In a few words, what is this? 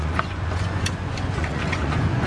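mortar and pestle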